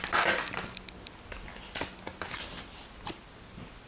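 Tarot cards being handled on a table: a quick flurry of card clicks and flicks in the first second, then a few single light card taps.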